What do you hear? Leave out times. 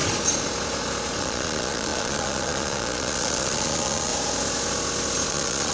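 A steady machine hum, like a motor running.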